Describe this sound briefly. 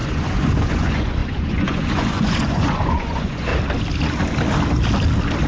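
A motor running steadily while travelling, with heavy wind noise on the microphone and scattered knocks.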